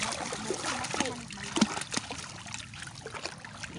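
Shallow seawater at the shoreline trickling and lapping, with scattered small splashes from children's hands in the water. Brief faint child vocal sounds come through now and then.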